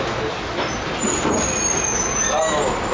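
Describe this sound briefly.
Tram running along its rails.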